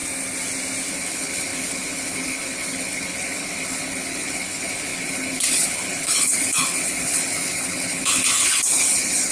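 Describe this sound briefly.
Potato cubes frying in oil and spice paste in a steel kadai, a steady sizzle, with a steel spatula scraping and clinking against the pan in irregular strokes.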